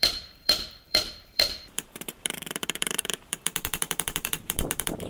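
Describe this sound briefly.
Hand hammer striking rebar that is being forged flat into a knife blade.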